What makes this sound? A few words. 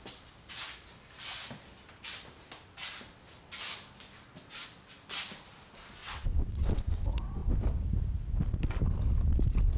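footsteps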